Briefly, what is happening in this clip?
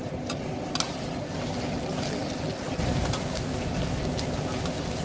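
Eggs sizzling as they fry on a giant flat pan, with metal spatulas scraping and clicking against the pan now and then as they are turned and chopped.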